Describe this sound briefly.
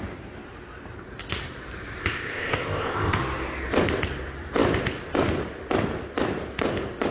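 Fireworks display going off.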